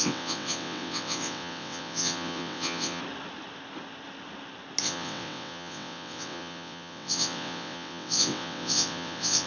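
Computer keyboard keys clicking irregularly, singly and in quick runs of two or three, with a quieter gap about three to four and a half seconds in.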